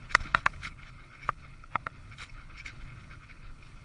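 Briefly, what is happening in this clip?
Mountain bike riding over a dirt trail.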